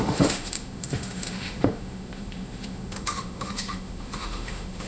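Small steel bolts clinking and rattling as they are handled and set into a 700R4 transmission's valve body: a few sharp knocks in the first two seconds, then a run of light metallic jingling about three to four seconds in, over a steady low hum.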